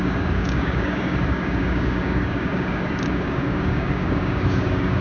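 Mobile crane's diesel engine running steadily as it holds and lowers a walkway span, with two faint high ticks about a second and two and a half seconds in.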